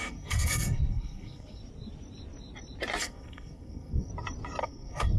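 Metal camping cookware clinking and knocking in a few separate bursts as a lid is handled and set onto a frying pan on a gas-canister stove.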